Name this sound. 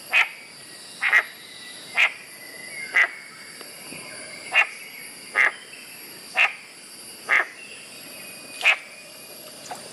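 animal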